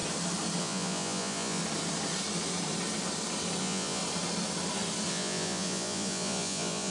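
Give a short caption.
CNC plasma cutter cutting 2 mm steel plate.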